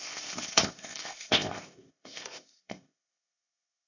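Cardboard shipping box being opened and handled by hand: a scraping rustle with two sharp knocks, then two shorter rustles, stopping about three seconds in.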